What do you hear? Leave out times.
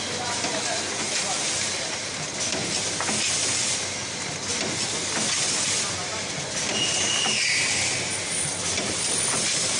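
HF-BFS automatic premade-pouch filling and sealing machine running: a steady mechanical clatter with air hissing and repeated sharp clicks as its grippers and stations cycle.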